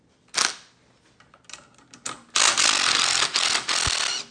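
DeWalt cordless impact tool hammering on a bolt in a jet ski engine's cover, running for about two seconds with a brief pause midway. A single knock comes about half a second in, before the tool starts.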